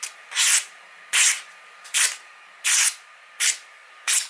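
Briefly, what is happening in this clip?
Freshly sharpened kitchen knife slicing through hand-held sheets of magazine paper as a sharpness test: a series of short, crisp cuts.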